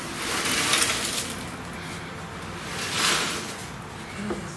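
Loose rust flakes and grit swishing and rattling inside a removed VW bus steel fuel tank as it is tipped and shaken, swelling in two surges about half a second in and again about two and a half seconds in. The tank is rusted through on the inside, shedding scale.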